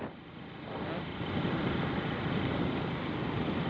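Wind rushing over the microphone of a moving motorcycle, with its engine running underneath. The rush drops briefly just after the start, then builds again and stays steady.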